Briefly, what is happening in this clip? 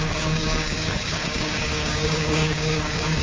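Lego Technic plastic gear train driven by a small electric motor, running with a steady buzzing whir.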